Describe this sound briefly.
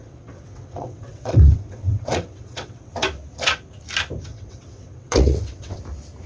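Hand tools clicking and knocking on the battery's terminal hardware as the terminals are removed.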